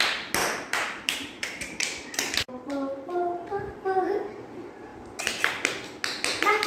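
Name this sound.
hand clapping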